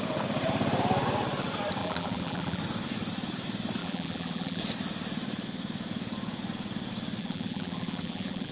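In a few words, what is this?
ambience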